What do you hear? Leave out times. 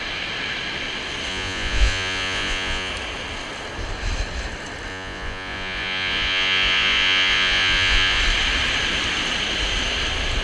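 Surf breaking on a shingle beach.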